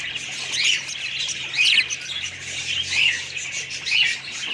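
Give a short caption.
A colony of budgerigars chattering, many short high chirps and calls overlapping without a break.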